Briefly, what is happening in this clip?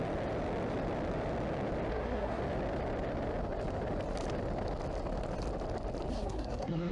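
Angara-A5 rocket's engines at ignition and liftoff.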